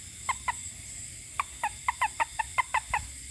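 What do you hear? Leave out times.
Frog calling.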